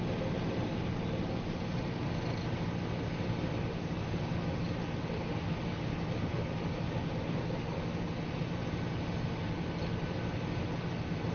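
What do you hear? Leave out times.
A Mercedes-Benz Unimog snowplough truck heard from inside its cab while driving: a steady diesel engine drone, with road and snow noise from the front plough pushing snow.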